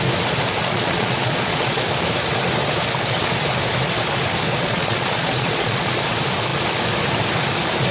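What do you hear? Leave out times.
Steady rushing of water flowing through an irrigation channel from a culvert.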